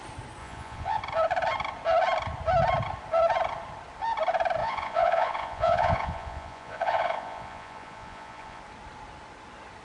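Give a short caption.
Shallow creek running over stones, a steady rush of water.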